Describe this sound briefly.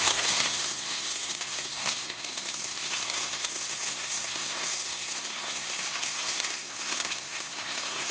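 6010 stick electrode arc welding a downhill hot pass on steel pipe: a steady, dense crackle and sizzle of the arc with many fine pops.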